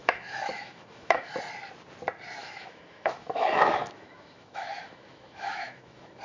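Kitchen knife slicing thin beef steak on a wooden cutting board: repeated short sawing strokes, about two a second, with sharp taps as the blade meets the board, and one longer, louder stroke about three seconds in.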